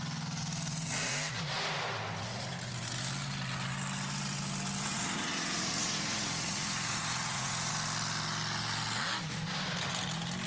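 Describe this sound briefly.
Supercharged big-block V8 of a 2100-horsepower mega truck.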